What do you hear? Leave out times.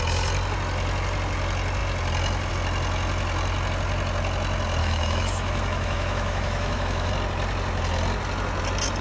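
Heavy diesel engines of earthmoving machinery running.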